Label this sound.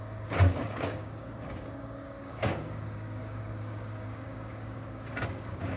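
excavator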